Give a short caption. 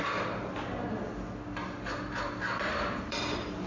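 A few short knocks and scrapes on a work counter, from a knife cutting rolled baklava dough and hands moving a metal baking tray.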